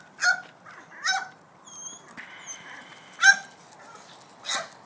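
Young kelpie puppy giving short, high-pitched yaps, about six in all, with a lull of about two seconds in the middle.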